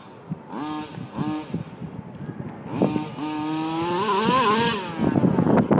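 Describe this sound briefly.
Engine of a 1/5-scale KM 002 TX RC buggy.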